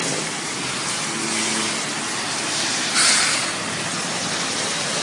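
Traffic driving through a flooded street: tyres swishing through standing water over a low engine hum, with a brief louder rush of water about three seconds in.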